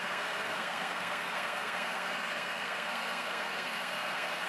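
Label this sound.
blender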